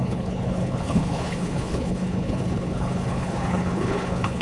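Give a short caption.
Car engine idling, a steady low hum heard from inside the cabin.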